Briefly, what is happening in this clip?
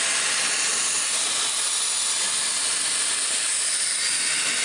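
Cut50P pilot-arc plasma cutter torch cutting sheet metal: a loud, steady hiss of the plasma arc and air. The arc runs continuously with no sputtering or dropouts, even with the spark gap widened.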